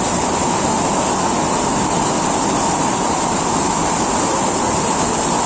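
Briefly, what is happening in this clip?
Waterfall.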